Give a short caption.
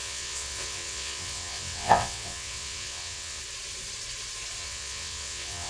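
Chef's knife chopping through carrots onto a wooden cutting board.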